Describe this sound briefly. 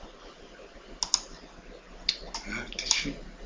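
Computer mouse clicking: about a dozen single clicks at irregular spacing.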